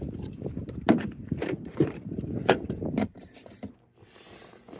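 Laser-cut plywood cup-holder adapter being handled and pushed into a car's cup holder: a quick run of sharp wooden clacks and scrapes over about three seconds, then quieter fumbling.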